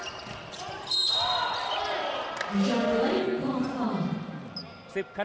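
Arena basketball game sound: a steady hubbub from the crowd in the stands, louder shouting voices in the middle, and a basketball bouncing on the hardwood court. A short, sharp high-pitched squeal comes about a second in.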